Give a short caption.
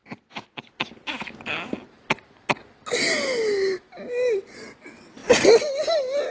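A man laughing uncontrollably: quick bursts of laughter and short wheezing gasps for breath.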